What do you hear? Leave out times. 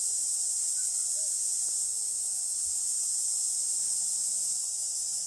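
A steady, high-pitched insect chorus, like crickets, that keeps an even level throughout.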